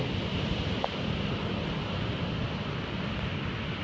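Heavy storm surf breaking and washing up the beach, with strong wind buffeting the microphone in a steady low rumble.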